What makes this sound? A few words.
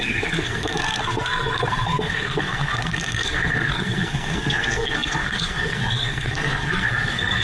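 water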